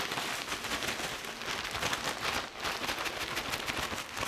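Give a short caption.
Plastic gallon bag being shaken hard, a dense crackling rustle of the bag with fish fillets and dry seasoning mix tossing inside.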